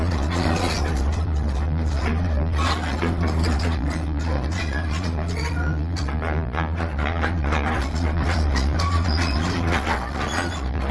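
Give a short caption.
Caterpillar 320BL crawler excavator's diesel engine running steadily while the machine travels on its steel tracks, with frequent short metallic clanks from the track links.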